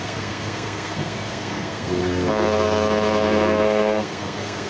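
A cruise ship's horn sounds one steady, deep blast of about two seconds, over a wash of water and wind.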